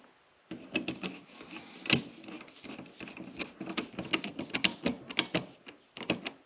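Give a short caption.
Irregular clicks, taps and scraping of hand work on an electrical wall box, as a device is screwed into place and adjusted. There are two busy stretches of handling with a few single knocks between them.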